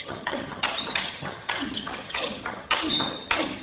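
Table tennis rally: the ball clicking off the rubber bats and the table in a quick, uneven rhythm, with short squeaks of players' shoes on the court floor.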